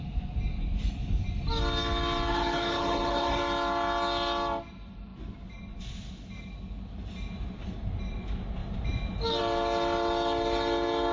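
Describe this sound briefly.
Diesel locomotive horn sounding the grade-crossing signal, long, long, short, long, with the last blast held longest.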